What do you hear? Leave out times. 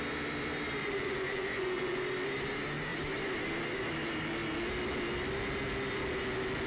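Syma X5C-1 quadcopter's four small brushed motors and propellers whining steadily in flight, heard close up through the drone's own camera microphone.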